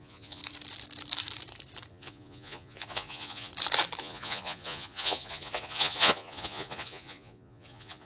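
Wrapper of a Topps Finest baseball card pack being torn open and crinkled by hand, crackling on and off. It is loudest about three and a half and five and a half seconds in and stops about a second before the end.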